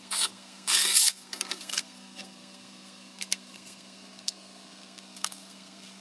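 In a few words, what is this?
drill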